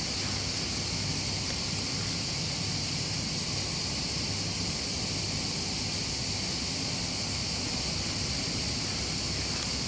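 Steady, even hiss, strongest high up, over a faint low rumble, with no distinct events.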